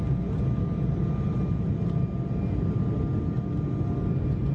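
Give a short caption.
Cabin noise inside an Embraer ERJ-195 airliner on approach: the steady noise of its turbofan engines and the airflow, with a few steady humming tones on top.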